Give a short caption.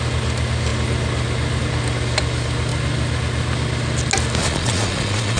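A steady low mechanical hum, with a few sharp clicks and clinks of hand tools and hose clamps being handled.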